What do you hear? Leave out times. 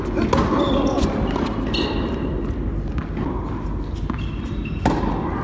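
Tennis ball struck by rackets and bouncing on a hard court: a string of sharp hits.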